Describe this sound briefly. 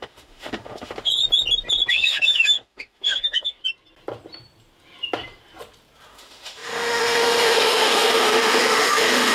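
An auger bit boring into a laminated oak board: irregular clicks and creaks, with two stretches of high squealing as the bit cuts.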